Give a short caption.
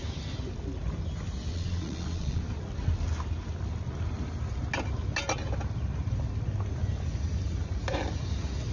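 Steady low rumble of wind on the microphone, with a few sharp clicks scattered through it.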